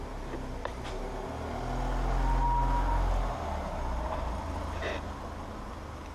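A motor vehicle passing by on the street, its engine rumble swelling to a peak about two and a half seconds in and then fading away. A single sharp click about half a second in.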